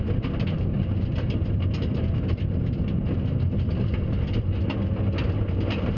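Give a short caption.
Rally car engine heard from inside the cabin, idling at the stage start.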